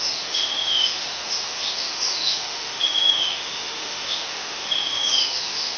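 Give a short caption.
Birds calling in a dawn chorus.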